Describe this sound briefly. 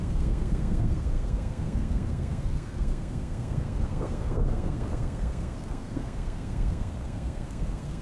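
Steady rain falling.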